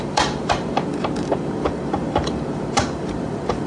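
Square plastic ink pad dabbed repeatedly onto clear acrylic stamps, a run of light, irregular clicking taps; the sharpest come right at the start, just after, and about three seconds in.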